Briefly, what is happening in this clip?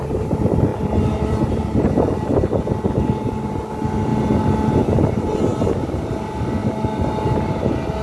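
SANY crawler excavator's diesel engine running under load, with a steady hydraulic whine as the boom lifts out of the pit and swings.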